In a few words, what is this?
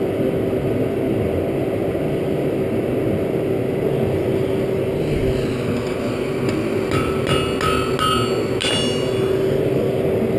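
hammer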